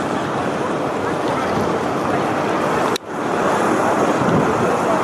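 Steady rushing outdoor noise, with a sharp click and a brief drop about two and a half seconds in where the recording cuts.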